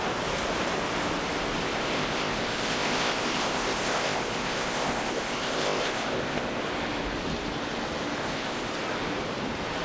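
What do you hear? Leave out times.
Surf rushing and breaking steadily, with wind on the microphone and a faint low hum of boat engines underneath.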